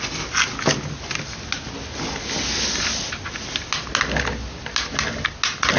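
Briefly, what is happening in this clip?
Irregular clicks, taps and short scraping sounds as a small cardboard RC car and its parts are handled during a test, with a few louder scrapes scattered through.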